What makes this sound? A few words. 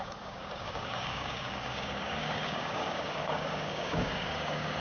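diesel truck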